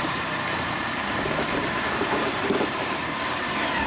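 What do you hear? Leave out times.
Ford Bronco engine running on an off-road trail, its revs rising and falling.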